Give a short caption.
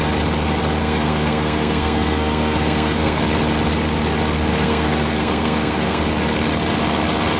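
Aircraft engine droning steadily at one even pitch, heard from on board.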